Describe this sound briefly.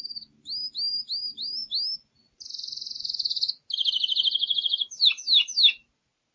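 A songbird singing long, varied phrases of slurred whistled notes, buzzy trills and quick chirp series, in three bouts with short pauses between them.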